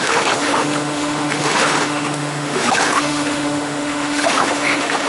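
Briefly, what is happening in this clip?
Water splashing and sloshing as a swimmer hauls himself onto an Old Town Predator 13 plastic kayak and climbs back aboard after a capsize.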